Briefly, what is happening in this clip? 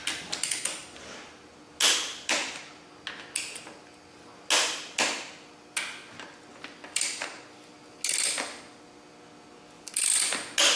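A ratcheting torque wrench tightening the bearing-cap bolts on a Land Rover 300Tdi diesel bottom end.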